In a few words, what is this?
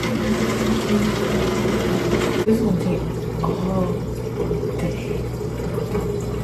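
water pouring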